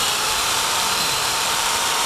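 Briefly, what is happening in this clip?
Black & Decker corded electric drill running steadily with its bit boring into a maple trunk, drilling a tap hole for sap.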